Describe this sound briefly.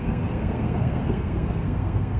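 Steady low rumble of road traffic, with a constant low hum under it.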